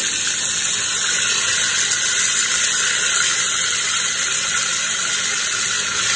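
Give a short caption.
Seasoned pork pieces sizzling in hot oil in a covered pot: a steady hiss.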